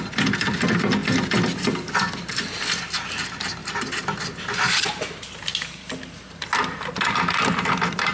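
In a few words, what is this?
power tool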